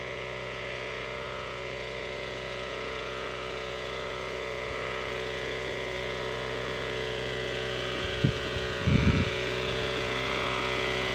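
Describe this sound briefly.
Backpack motorized crop sprayer's small engine running steadily, with the hiss of the spray mist.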